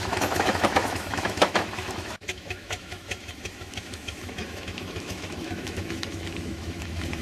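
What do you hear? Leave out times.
Small ride-on steam traction engine running under way, with a fast, steady beat of exhaust and motion work.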